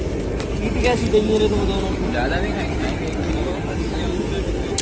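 Indistinct voices of people talking over a steady low rumble, with a single sharp click about four and a half seconds in.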